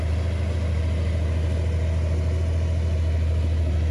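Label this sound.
bulldozer engine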